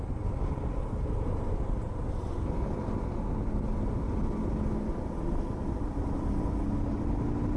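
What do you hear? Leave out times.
Wind rushing over the microphone on a moving motorcycle, with the Royal Enfield Himalayan's single-cylinder engine running steadily underneath as it rides along.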